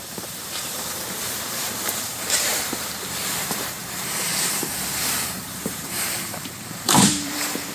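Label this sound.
car door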